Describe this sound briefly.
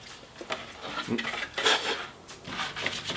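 Light plastic clatter and tapping from a clear Lexan RC truck body shell being handled and turned over on a workbench, a quick run of small knocks and clicks.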